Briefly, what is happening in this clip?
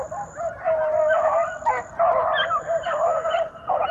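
A pack of young beagles baying on a rabbit track, many dogs giving mouth at once, their voices overlapping.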